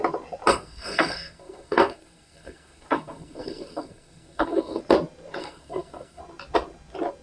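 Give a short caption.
Irregular clicks, taps and scrapes of stripped wires and a screwdriver being worked at the screw terminals of a plastic DIN-rail automatic transfer switch.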